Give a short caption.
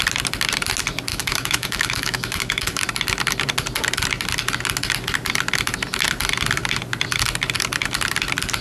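Typing on an Akko ACR Pro Alice Plus mechanical keyboard with Akko Crystal switches, a polycarbonate plate and stock ASA keycaps: fast runs of keystroke clacks.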